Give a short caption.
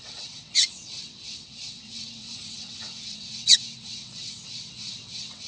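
Steady, evenly pulsing insect chorus in scrubland.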